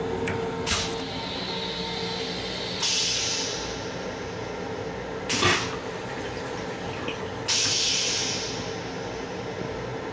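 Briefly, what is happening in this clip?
Long Island Rail Road M7 restroom toilet being flushed over the steady rumble of the moving train.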